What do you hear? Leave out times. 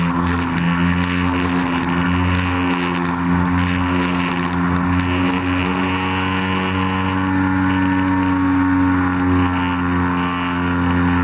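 Engine and propeller of a Piper plane in flight, heard through a camera mounted on its wing.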